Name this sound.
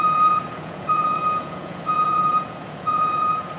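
reversing alarm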